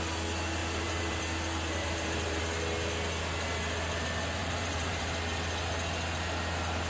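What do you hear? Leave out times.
Manitowoc 14000 crawler crane's diesel engine running steadily.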